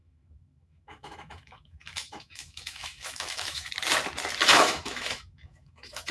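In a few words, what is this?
foil wrapper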